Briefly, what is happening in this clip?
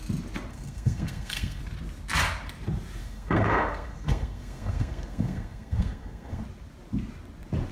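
A few sharp knocks and thumps, with quieter clicks between.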